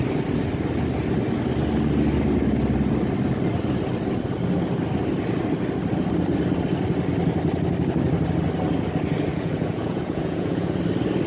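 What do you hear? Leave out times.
Motor vehicle engine running steadily while travelling, with road noise.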